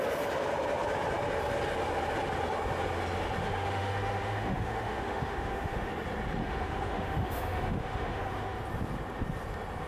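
Loaded coal hopper wagons of a freight train rolling past, their wheels clattering over the rail joints with a steady rumble that slowly fades as the end of the train goes by.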